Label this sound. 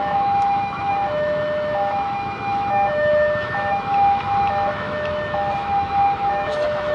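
crossing alarm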